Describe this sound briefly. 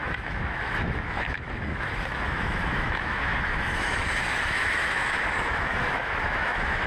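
Ice-skate blades hissing and scraping on rink ice, heard from a camera worn by a skating hockey player.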